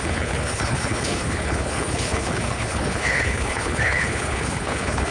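Steady rush of heavy rain and the flooded river, with a bird calling twice, two short calls under a second apart, about three seconds in.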